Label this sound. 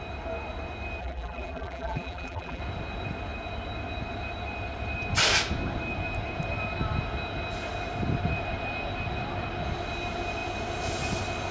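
diesel locomotive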